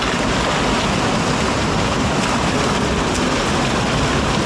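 Steady rush of hot spring water spilling over rocks into a pool. The sound stops suddenly near the end.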